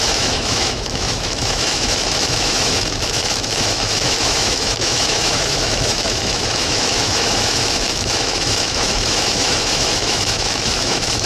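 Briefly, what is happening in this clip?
Torrential rain pelting a moving car's roof and windshield, heard from inside the cabin as a dense, steady hiss.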